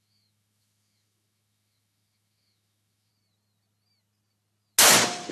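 A Century Arms GP WASR-10 AK-pattern rifle in 7.62x39mm fires a single shot about four and a half seconds in: one sharp, very loud report with a tail that dies away over half a second.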